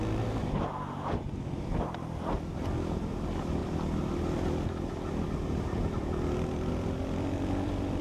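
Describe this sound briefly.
Small four-stroke single-cylinder dirt bike engine, a Honda CRF100F, running under throttle as the bike rides a gravel trail.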